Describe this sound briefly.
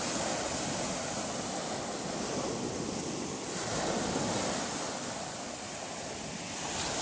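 Small sea waves breaking and washing up a beach.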